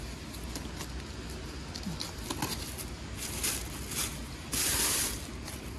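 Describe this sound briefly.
Soft handling sounds of black nitrile-gloved hands trimming oyster mushrooms with a small knife: a few light clicks.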